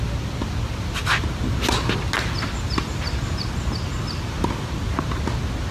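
Tennis ball being hit by rackets and bouncing during a doubles rally. There is a sharp hit about one and a half seconds in, the loudest, another about half a second later, and fainter hits and bounces later on.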